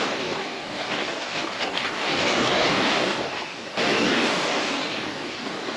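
Small surf waves washing and fizzing over the sand at the waterline. About four seconds in the sound changes abruptly to a more even wash of breaking waves.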